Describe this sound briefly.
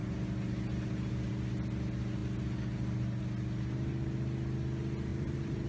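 Regal 2500 powerboat's engine running steadily underway, heard from aboard.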